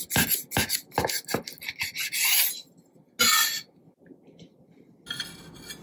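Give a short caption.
A chef's knife sawing through a rolled tortilla wrap on a wooden cutting board.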